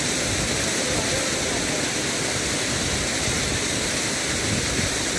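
Steady rushing of river water flowing over rocks, an even noise with no breaks.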